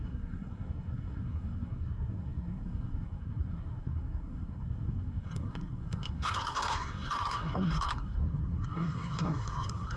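A low steady rumble, then from about six seconds in, a spinning reel rattling in a few sharp bursts as the rod is jerked to work a jig, followed by a steady whir with light ticks as line is wound in.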